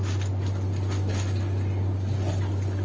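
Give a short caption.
Pizza slices being pulled apart and lifted out of a cardboard delivery box.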